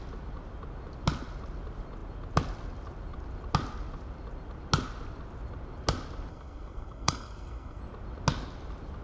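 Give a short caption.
Axe chopping wood, most likely the Wetterlings Forest Axe.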